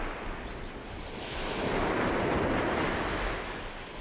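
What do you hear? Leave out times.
Small sea waves breaking and washing up a sandy beach.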